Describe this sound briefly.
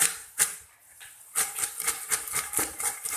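Long wooden pestle pounding hot, freshly fried peanuts in a large wooden mortar. There are a few separate strokes.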